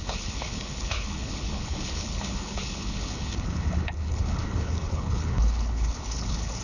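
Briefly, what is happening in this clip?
Chopped onion, green pepper and tomato frying in hot oil in a steel pan over a campfire: a steady sizzle with a few sharp clicks of stirring.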